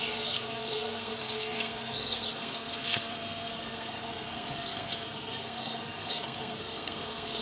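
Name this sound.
bird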